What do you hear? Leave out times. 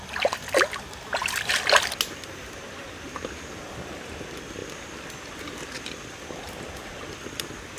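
Shallow stream trickling steadily, broken by three spells of splashing and clatter.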